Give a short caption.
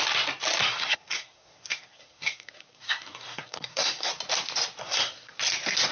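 Cleaver chopping through a spiny lobster's shell on a cutting board, in clusters of sharp, rapid chops.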